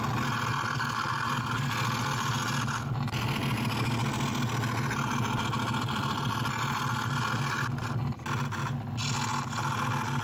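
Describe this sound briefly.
Scroll saw running and cutting small wooden parts.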